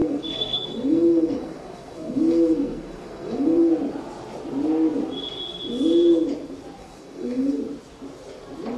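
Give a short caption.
A pigeon cooing.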